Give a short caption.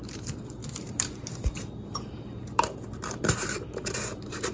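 Small plastic seed baggie being handled: soft rustling of the plastic with scattered sharp clicks.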